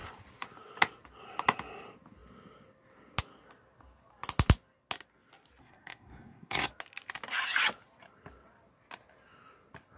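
A plastic DVD case being handled: sharp clicks and taps of the case, a quick run of louder clicks, and fingernails scratching and peeling at its edge, with two longer scraping, tearing sounds near the middle, as the security sticker is worked off.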